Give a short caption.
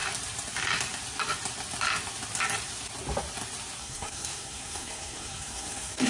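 Diced chicken sizzling in a wok on a gas hob.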